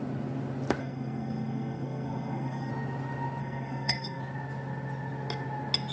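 Four short, sharp clinks of a fork and dishware against a ceramic plate and tiled tabletop, over a steady low hum.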